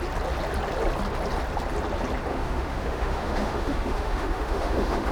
canal, Drava river, Zrkovci, Slovenia - small bridge
Maribor, Slovenia